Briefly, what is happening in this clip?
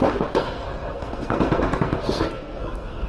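Paintball markers firing in rapid strings of pops.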